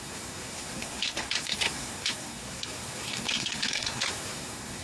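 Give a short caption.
Keys clacking on a videotape console's keyboard, typed in short bursts of quick keystrokes with brief pauses between the bursts.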